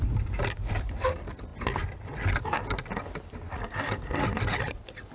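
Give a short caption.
Low, gusty wind rumble on the microphone, with irregular scraping and rustling clicks over it.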